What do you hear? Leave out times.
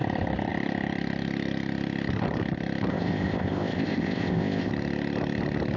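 Motorbike engine running steadily while riding along a road, with road and wind noise.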